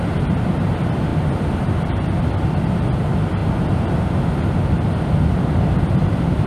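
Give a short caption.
Steady deep-bass brown noise, billed as the beach heard from indoors: an even, unbroken low noise that is dull in the treble, with no rise and fall of single waves.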